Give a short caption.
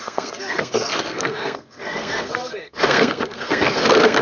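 Electric drivetrains of 1/10-scale RC crawler trucks whining in bursts as they climb over rocks, the pitch rising and falling with the throttle.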